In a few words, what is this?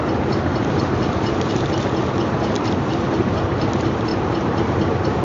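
ticking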